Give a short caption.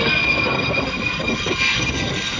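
F-16 fighter jet's engine during landing and rollout: a steady jet roar with a high whine that drifts slightly lower in pitch as the jet slows down the runway.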